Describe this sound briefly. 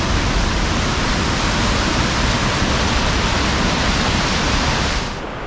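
Small mountain waterfall cascading over rocks into a pool: a steady rush of falling water.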